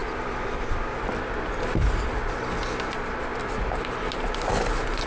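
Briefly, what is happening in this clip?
A steady low rumble and hum throughout, with a few small clicks and rubs as a bootlace is pulled through the metal eyelets and hooks of a leather work boot.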